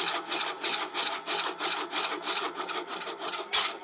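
Homemade vegetable chopper's spinning disc blade shredding leafy greens, a rapid even chopping of about six cuts a second.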